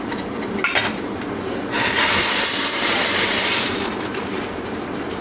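A couple of sharp metallic clinks about a second in, then about two seconds of loud crinkling from a plastic instant-noodle packet handled over a small stainless-steel pot of boiling water.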